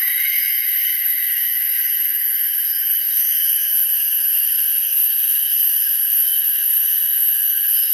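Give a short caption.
Borneo rainforest chorus of insects and cicadas: several steady high-pitched drones, one of them a shrill hiss at the very top, and a steady trill that drops out briefly and returns.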